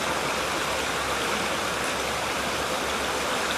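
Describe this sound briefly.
Small woodland creek running over a shallow riffle: a steady rush of flowing water.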